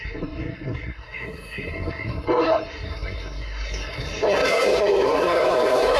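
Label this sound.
train horn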